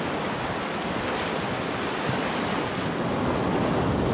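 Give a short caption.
Rushing whitewater of river rapids around a moving canoe, a loud, steady churning rush with wind buffeting the microphone.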